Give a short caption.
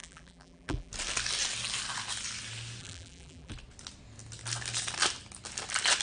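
Foil wrappers of 2018 Bowman Chrome trading-card packs crinkling and tearing as the packs are opened and handled, in bursts with short pauses between them.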